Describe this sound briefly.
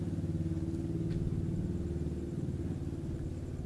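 Isuzu Panther Grand Touring's engine idling steadily, a low pulsing rumble, with a few faint clicks.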